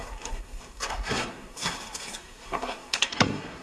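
Electrical wiring and plug connectors handled and pushed through a hole in a boat's hull: a series of rubs, scrapes and knocks, the sharpest about three and a half seconds in.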